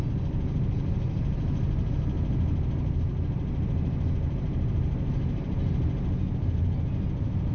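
Semi-truck's diesel engine running steadily at highway speed, heard from inside the cab, with a low, even drone and road noise.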